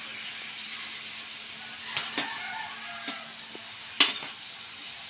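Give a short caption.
Meat sizzling in a metal wok, with a metal spatula scraping and knocking against the pan several times as it is stirred.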